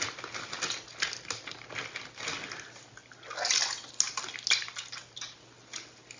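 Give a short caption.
Homemade borax-and-clear-glue slime with glitter being folded and squeezed by hand, giving irregular wet squelches, pops and sticky crackles, some in louder clusters.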